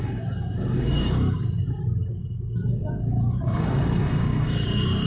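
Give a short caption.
Street traffic rumbling steadily.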